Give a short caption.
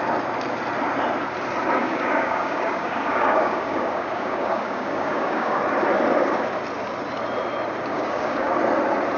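Diesel engines of the crab boat Fierce Allegiance running with a low, steady hum, mixed with people talking nearby.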